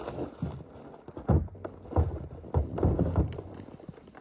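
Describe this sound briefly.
Boots crunching on packed snow with a series of knocks and thumps as bags and gear are handled at a pickup truck's open tailgate.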